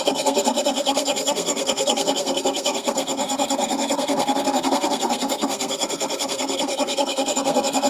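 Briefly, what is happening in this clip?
Steel knife edge being stroked back and forth over an oil whetstone clamped in a guided sharpening system, a continuous scraping of steel on stone.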